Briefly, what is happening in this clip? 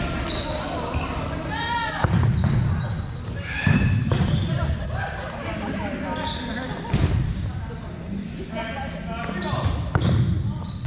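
Rubber dodgeballs being thrown and bouncing off the floor, walls and players, with repeated thuds, while players shout and call out over each other in a reverberant gym hall.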